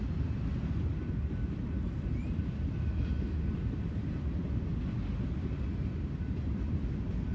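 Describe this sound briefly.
Union Pacific freight train's covered hoppers and tank cars rolling past: a steady, unbroken low rumble of steel wheels on rail.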